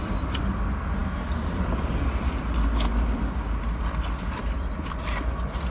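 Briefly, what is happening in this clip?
Steady low hum of a car cabin with the engine running.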